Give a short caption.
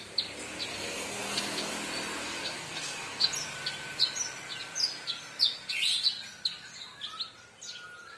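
Javan bush lark (branjangan) singing almost without pause: a fast run of sharp, high chirps.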